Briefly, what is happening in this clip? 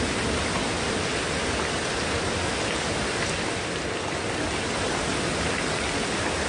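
Heavy, steady downpour: rain falling on leaves and hard surfaces, with water streaming off a roof edge.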